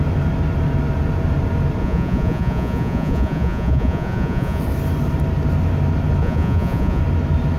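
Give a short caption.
British Rail Class 166 diesel multiple unit running at speed, heard from inside the passenger saloon: a steady low drone from its underfloor diesel engines and rumble of the wheels on the track, with a few faint steady whining tones above it.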